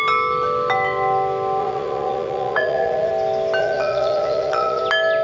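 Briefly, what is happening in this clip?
Six-tube aluminium-alloy wind chime with 44 mm tubes, its striker knocking the tubes at irregular moments so they ring in long, overlapping tones.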